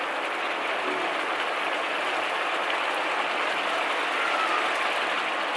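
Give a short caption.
Buttery squid sauce boiling hard in a nonstick pan: a steady, dense crackling sizzle of bubbles.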